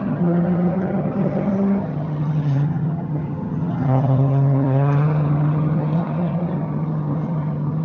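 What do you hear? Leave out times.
Rally hatchbacks' engines at racing revs.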